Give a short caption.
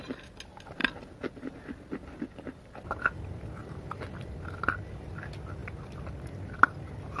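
Crunching and chewing of baked clay pieces (claypot and brick bits, multani mitti) close to the microphone, with many sharp, irregular crunches.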